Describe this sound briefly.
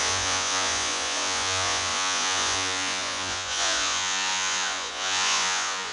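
AEG hammer drill boring a screw hole into the wall.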